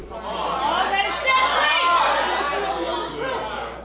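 Church congregation answering at once, many overlapping voices calling out and murmuring, echoing in a large hall; it swells to its loudest about two seconds in and dies away toward the end.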